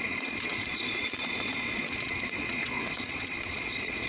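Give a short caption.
Wood campfire crackling, with many small sharp pops and snaps over a steady hiss of burning logs. A steady high drone like an insect chorus runs underneath, with a few short high chirps.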